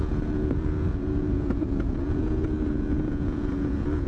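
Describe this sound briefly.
Yamaha MT-25's 250 cc parallel-twin engine through a Sakura aftermarket exhaust, heard from the rider's seat while riding.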